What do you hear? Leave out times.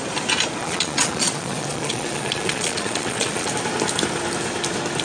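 Hand-lever water pump being worked, water splashing from its spout onto the tiled ground in a steady wash, with scattered short clicks.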